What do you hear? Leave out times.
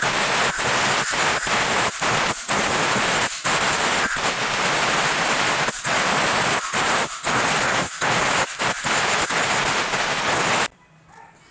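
Compressed-air blow gun hissing loudly at a brake caliper piston, blowing it clean, the blast broken by many brief releases of the trigger.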